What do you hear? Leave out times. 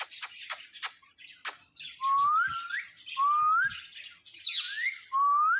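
Caged Indian ringneck parakeets calling: short rising whistled notes repeated over and over, often two or three close together, over harsh scratchy chatter.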